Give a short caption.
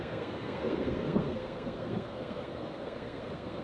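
Air-conditioner condensing unit running: a steady rush of fan and compressor noise, with a few light handling knocks.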